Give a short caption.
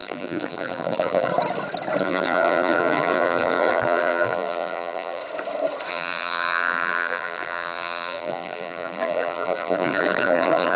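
Scuba diver breathing through a regulator underwater.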